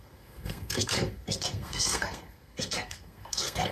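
A Kai Ken dog's claws tapping and scuffing on a wooden floor as it walks about: irregular short clicks and scrapes.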